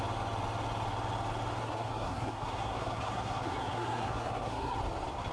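Royal Enfield Himalayan's single-cylinder engine running at a steady pace as the motorcycle is ridden along, an even low hum with no change in revs.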